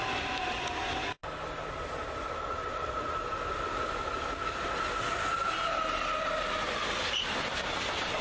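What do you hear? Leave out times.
An ICE 3 high-speed electric train runs past on the rails, with faint high tones drifting in pitch over the rolling noise.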